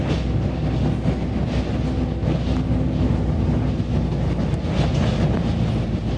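Bus engine and road noise heard from inside the moving bus: a steady low drone with scattered light clicks and rattles.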